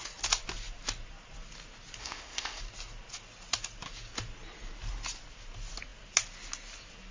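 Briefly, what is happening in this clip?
Hockey trading cards being handled and shuffled by hand: faint, scattered clicks and taps of cards against each other and the table, with the rustle of a clear plastic card sleeve.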